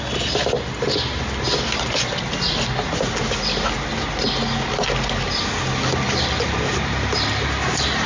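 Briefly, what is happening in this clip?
Cardboard gift box being closed and handled: light taps, knocks and scrapes as the lid goes on and the box is slid across fabric.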